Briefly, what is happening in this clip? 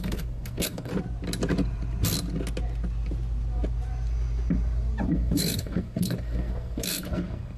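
Scattered clicks and rattles of a 5 mm swivel-head Allen tool turning the plastic engine cover's fasteners about a quarter turn to lock them down, over a steady low hum.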